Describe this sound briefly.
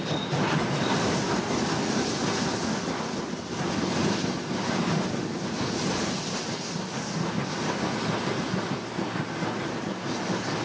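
Train noise with rails clattering and steam hissing.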